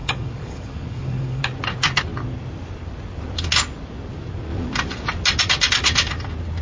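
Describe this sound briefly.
Small socket ratchet clicking in quick runs while tightening the bolt of a metal pipe clamp on a propane stove's gas manifold, with single metallic clicks and taps between.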